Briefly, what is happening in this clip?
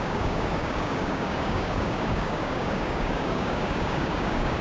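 Fast, rain-swollen creek water rushing steadily.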